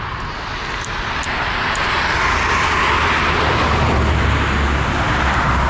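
A passing vehicle: a broad rushing noise with a low rumble that swells over about three seconds and then holds.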